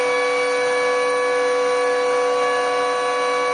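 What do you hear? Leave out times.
Makita electric hand planer, mounted upside down as a jointer, switched on.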